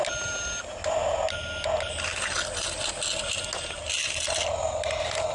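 Toy remote-control excavator's small electric motors whirring as its upper body swings round on gravel, with short beeps and scattered clicks.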